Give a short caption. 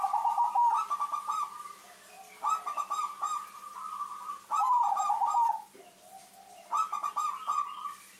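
Crossbred zebra dove (perkutut) singing.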